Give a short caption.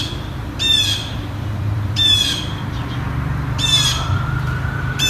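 A hawk calling over and over.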